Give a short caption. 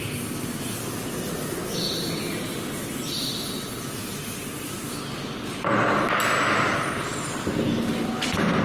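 Chalkboard being wiped with a cloth duster.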